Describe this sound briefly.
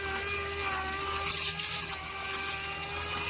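Small handheld sander with a soft pad spinning against a repaired Jeep Wrangler fender: a steady whine with a hiss above it, the pitch dipping slightly now and then as the pad bears on the surface.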